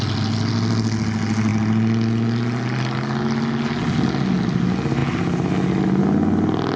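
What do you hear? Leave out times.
Classic car engines running with road noise. One engine rises in pitch as the car accelerates.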